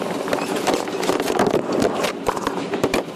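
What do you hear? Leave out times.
A small vehicle rolling off a wooden-plank bridge onto pavement.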